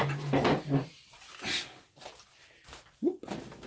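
A man's voice for about the first second, then handling noise from a Jing Gong G36-style airsoft rifle being swung up close to the microphone: two short rustles or knocks, one near the middle and one near the end.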